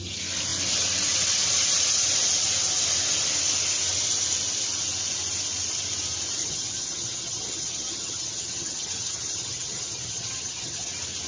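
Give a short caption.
Ground masala frying in hot oil in a kadhai: a loud, steady sizzle that bursts up just after the spices go into the oil, eases a little.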